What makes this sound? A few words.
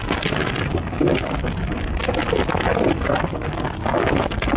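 wind noise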